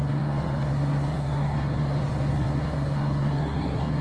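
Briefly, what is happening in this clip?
Ferry boat's engine running steadily underway: a loud, constant low drone that changes in tone abruptly a few times.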